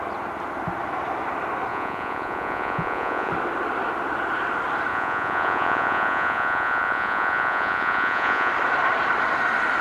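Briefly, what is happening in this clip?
A helicopter's steady engine and rotor noise overhead, mixed with the LNER A4 Pacific steam locomotive Bittern and its train running at speed along the main line.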